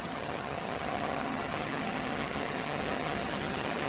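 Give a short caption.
Electric passenger trains rolling over railway bridges: a steady rumble of wheels on the track.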